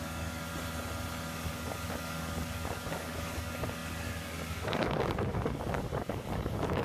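A 1990 Johnson 70 hp two-stroke outboard motor running steadily with a constant low drone. About four and a half seconds in, wind buffeting the microphone and water rushing past the hull of the moving boat take over and stay louder until just before the end.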